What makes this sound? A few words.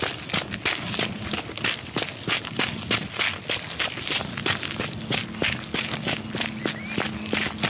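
footsteps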